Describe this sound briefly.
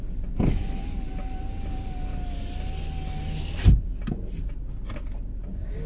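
Gantry-type automatic car wash heard from inside the car. After a fairly quiet start with a few small clicks.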